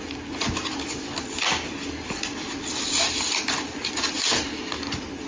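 A toy's paper and cardboard packaging being handled and opened by hand: rustling and crinkling with scattered clicks, one sharp click about one and a half seconds in, and a couple of louder rustles in the second half.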